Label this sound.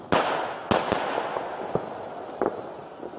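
fireworks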